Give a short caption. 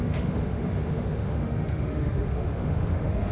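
Scania K230UB single-deck city bus's five-cylinder diesel engine running under way, heard from inside the passenger cabin: a steady low drone with road noise, its pitch shifting a little as the bus speeds up and eases off.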